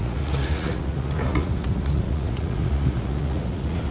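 Onions being stirred in a stainless steel sauté pan with a spatula: a few faint light clicks and scrapes over a low steady hum.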